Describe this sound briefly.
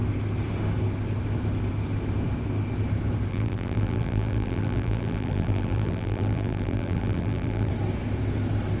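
John Deere 7400 tractor's diesel engine running at a steady working speed under load, driving a John Deere 346 small square baler as it picks up hay: a steady low drone with a faint high whine.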